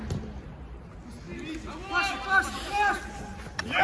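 Men's voices calling out across an outdoor football pitch during play, loudest a couple of seconds in, with a single dull thud just after the start.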